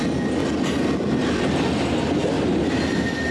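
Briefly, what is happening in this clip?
A long string of autorack freight cars rolling past at close range: continuous steel wheel-on-rail rumble with clicking over the rails.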